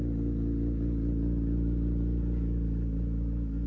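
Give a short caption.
Kawasaki ZX-10R's inline-four engine idling steadily, with a gentle rise and fall in loudness.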